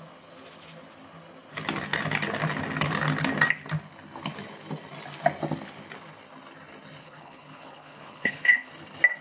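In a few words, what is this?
water tap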